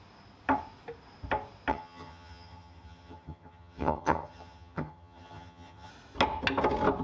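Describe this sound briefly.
Ratchet wrench fastening the power plant frame to an RX-7 FD3S rear differential. Scattered metallic knocks come first as the parts are fitted.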